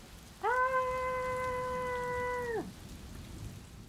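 Steady rain sound. About half a second in, a loud, long, high-pitched "Ahhh" cry sets in. It is held at one pitch for about two seconds, then slides down and stops, while the rain carries on.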